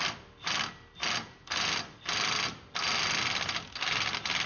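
Impact wrench hammering in several short bursts, then a longer run of about two seconds near the end. It is driving a specialty tool to break free the plate on a BMW S54 VANOS unit.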